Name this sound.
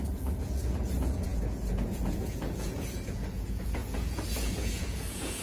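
freight train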